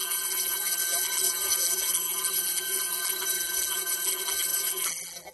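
Bandsaw running with a faint, steady whine of several tones as a wooden block is cut; the sound stops abruptly about five seconds in.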